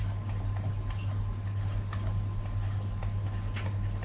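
Light, irregular clicks and taps of a stylus on a pen tablet or touch screen while numbers are handwritten, over a steady low electrical hum.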